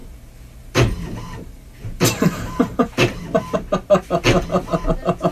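A home inkjet printer clicking and running as it feeds out a sheet. From about two seconds in, a man laughs hard in quick repeated bursts.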